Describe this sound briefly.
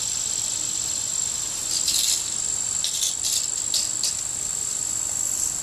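Steady high-pitched chorus of summer insects.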